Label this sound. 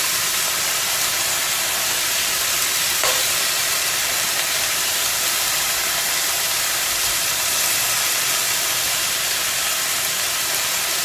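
frying chicken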